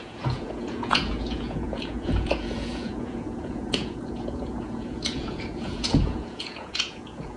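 Close-miked chewing of a mouthful of cucumber, rice and sausage, with wet lip smacks and mouth clicks scattered throughout and a few soft low thumps.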